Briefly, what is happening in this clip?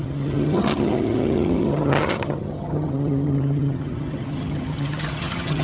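V8 engines of a Ford Mustang 5.0 GT and a Hemi Dodge Charger at full-throttle acceleration. Engine pitch climbs and falls back with each upshift, over several runs, with a couple of sharp knocks in the later part.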